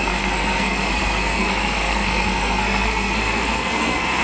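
Mitsubishi Fuso dump truck's diesel engine running steadily while its tipper bed is hydraulically raised.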